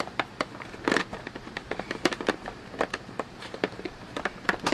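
Irregular run of sharp clicks and knocks from the hard plastic hose, wand and body of a Sebo Evolution 350 upright vacuum being handled and fitted together.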